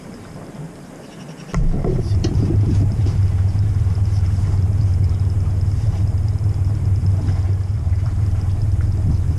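A sharp click about two seconds in, then a sailboat's inboard engine running steadily at low speed with a low, even hum while manoeuvring in the harbour.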